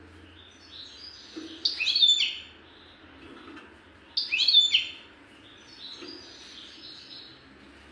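Caged European goldfinch singing: soft twittering broken by two loud, sharp phrases of quick sweeping notes, about two and a half seconds apart.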